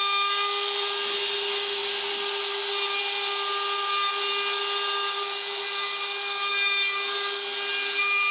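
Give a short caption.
A DeWalt compact router, serving as the spindle of a CNC machine, runs at a steady high whine while its bit carves select pine, with the rasp of the cut underneath. The pitch and level hold steady throughout.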